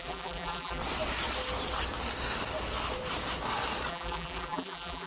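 Soft rustling and rubbing of a tall rubber boot's shaft being folded by hand, with a few light knocks, one sharper near the end.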